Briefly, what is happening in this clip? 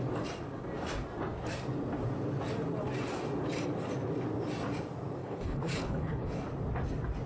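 Narrow-gauge railway carriage running over the track at low speed: a steady rumble with irregular sharp wheel clicks over the rail joints.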